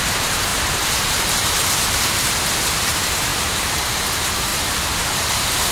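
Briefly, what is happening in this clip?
Wind blowing through a field of dry, dead corn stalks, the papery leaves rustling in a steady hiss, with a low wind rumble underneath.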